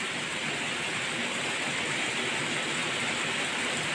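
Steady rushing of river water, an even hiss that holds at the same level throughout.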